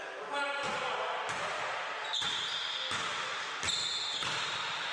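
Basketball dribbled on a hardwood court floor, bouncing several times at an uneven pace, each bounce echoing in a large gym.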